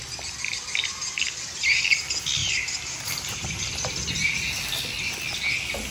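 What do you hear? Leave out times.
Outdoor ambience of chirping insects and birds.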